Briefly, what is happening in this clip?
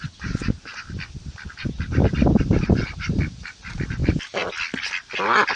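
A hen's egg-laying cackle.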